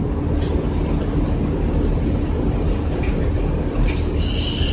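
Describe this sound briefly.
Interior of a 2002 Orion VII CNG transit bus under way: steady low engine and road rumble with a steady drone underneath.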